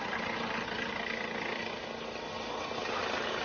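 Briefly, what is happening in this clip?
High-capacity drum wood chipper running and chipping wood waste.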